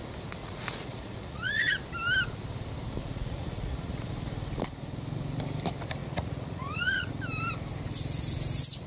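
Baby macaque giving short, high cries that rise and fall, two at a time, twice about five seconds apart. Between them come two sharp clicks, and a brief loud hiss sounds near the end, over a steady low rumble.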